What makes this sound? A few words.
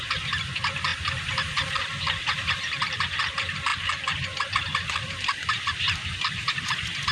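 nestlings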